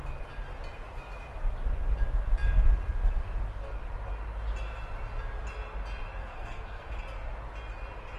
shouzu, china, bells
spirit_bells, ringing, tower, china, shouzu